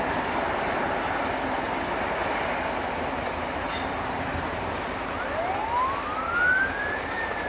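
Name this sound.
siren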